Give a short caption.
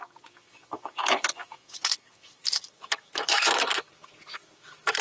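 Metal hand tools (pliers, chisels and screwdrivers) clinking and rattling against a painted metal tool rack and wooden panels as they are slotted in one by one: a long string of short clinks.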